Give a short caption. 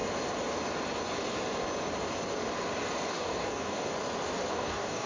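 Jet engine running steadily at idle: a constant rushing noise with a thin high whine over it.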